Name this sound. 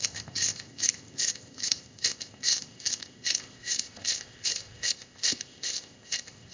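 ratchet wrench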